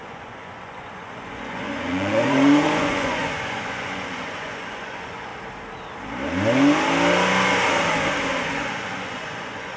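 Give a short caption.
2008 Lincoln MKZ's 3.5-litre V6 revved from idle at the exhaust, with the car standing still.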